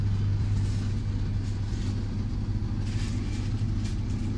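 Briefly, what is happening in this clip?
A steady low hum over a hiss, with a few faint higher crackles, cutting in and out abruptly.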